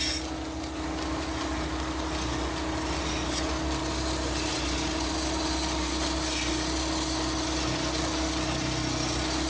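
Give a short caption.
Wooden cot leg being turned on a running wood lathe: a hand-held chisel scrapes and cuts the spinning wood over a steady machine hum.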